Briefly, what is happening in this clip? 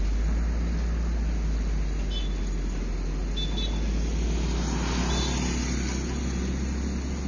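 Deep, steady rumble of heavy diesel road vehicles, with road traffic noise.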